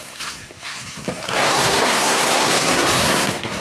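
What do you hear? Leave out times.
A Canadian canoe's hull scraping over a gravelly beach as it is pushed off into the water.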